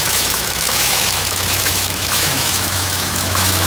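Steady hiss of heavy rain, with a few faint rustles and ticks from plastic-gloved hands tossing salad in a plastic basin, and a low steady hum from about a second in.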